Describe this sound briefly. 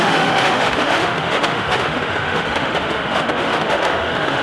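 Motorcycle engine running steadily while being ridden, with wind buffeting the on-board microphone.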